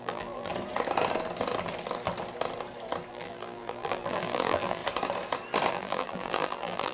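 Electric hand mixer starting up just after the start and running steadily, its beaters churning through a thick mixture of cream cheese, butter and mashed strawberries in a glass bowl, with a constant hum and a busy, clattering rattle.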